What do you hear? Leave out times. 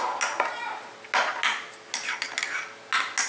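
Metal spoon stirring hot chocolate in a ceramic mug, clinking against its sides. A few scattered clinks come first.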